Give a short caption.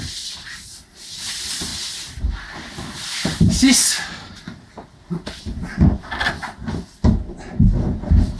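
Repeated dull thuds and cloth rustling as a judoka in a cotton judogi throws his legs over and rolls on a bare wooden floor, with hard breathing between the moves.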